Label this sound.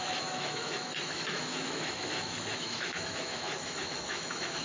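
puppy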